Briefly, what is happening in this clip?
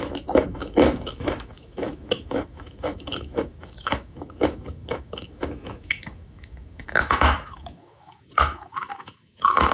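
Dry white chalk being bitten and chewed.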